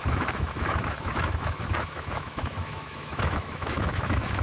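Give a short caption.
Speedboat under way: the engine's steady low drone under the loud rush of water and wind against the microphone.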